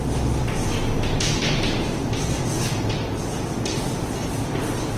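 Chalk writing on a chalkboard: a run of short, scratchy strokes at an irregular pace, over a steady low hum.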